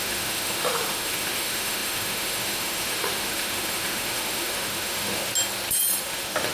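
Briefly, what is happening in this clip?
Chopped vegetables frying in a non-stick wok, a steady even sizzle.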